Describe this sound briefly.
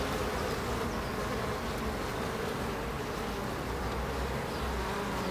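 Honeybees buzzing steadily at a wooden hive entrance as foragers fly in and out, a continuous even hum of many wings.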